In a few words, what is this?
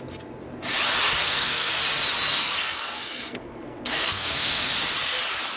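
workshop tool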